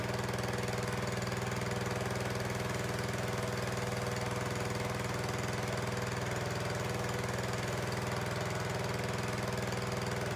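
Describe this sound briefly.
Honda-engined Craftsman gas pressure washer running steadily under load while its wand sprays, the transplanted pump holding pressure.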